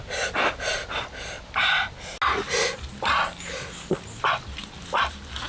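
Machete chopping cooked beef ribs on a wooden stump: irregular sharp chops, about one or two a second. A puppy gives a short cry right at the start.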